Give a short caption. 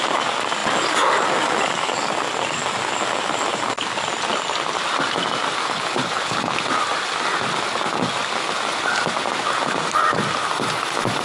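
Steady rain falling.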